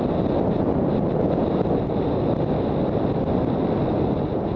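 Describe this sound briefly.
Steady wind rush on the microphone of a Honda CB400 Super Bold'or riding at road speed, with the bike's running and road noise underneath and a faint steady high whine.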